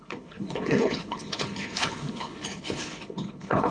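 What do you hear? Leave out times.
Scattered light clicks and taps of chopsticks and plastic tableware at a meal.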